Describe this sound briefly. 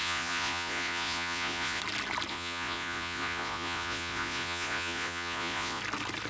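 Water pouring steadily from a garden hose and splashing.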